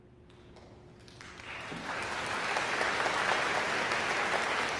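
Audience applause that starts about one and a half seconds in, swells quickly and then holds steady.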